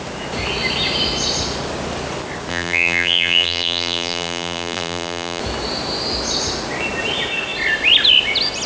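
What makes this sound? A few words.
bird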